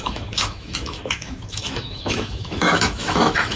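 Eating at a table: forks and chopsticks clicking and scraping on plates and a tray, with chewing, in a run of short sharp clicks that get louder and busier about two and a half seconds in.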